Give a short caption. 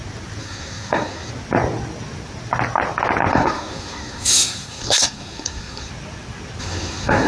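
Distant fireworks going off.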